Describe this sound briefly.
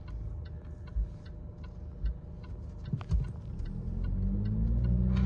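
Inside a car.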